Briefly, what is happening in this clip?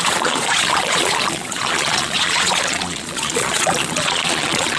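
Water splashing and dripping, in irregular swishes, as a wet fishing net is hauled hand over hand out of a shallow river.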